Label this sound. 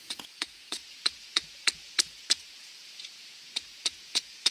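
axe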